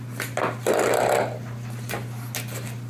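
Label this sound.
puppy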